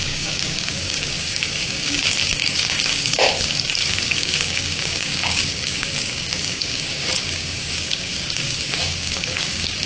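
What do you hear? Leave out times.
Chopped onions sizzling in hot oil and ghee in a kadai.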